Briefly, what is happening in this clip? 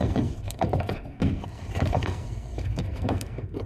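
Razor knife cutting and scraping through a plastic underbody panel, with irregular clicks, short scrapes and a few sharper snaps as the plastic is flexed and trimmed.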